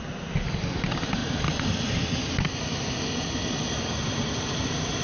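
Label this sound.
balloon burner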